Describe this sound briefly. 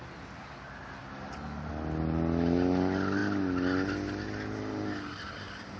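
Chevrolet Cobalt SS Turbo's turbocharged four-cylinder engine revving up and dropping back over and over as the car accelerates and brakes through an autocross course, with tyres squealing through the corners. It swells loud several times as the car comes nearer and fades between.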